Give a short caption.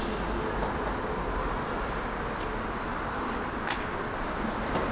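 City street ambience: a steady hum of traffic.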